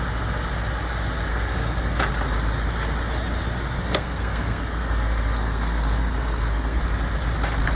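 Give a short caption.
Terex backhoe loader's diesel engine running steadily while the backhoe arm digs soil, with scattered clanks and scrapes of the bucket in earth and stones.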